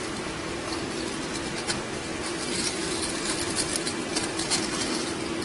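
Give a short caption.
Fingertips brushing and flicking the stiff plastic bristles of a scrubbing brush: a quiet, crackly patter of many tiny ticks.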